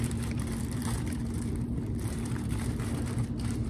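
Thin plastic C-arm bonnet rustling and crinkling faintly as hands work tubing through a hole in it, over a steady low room hum.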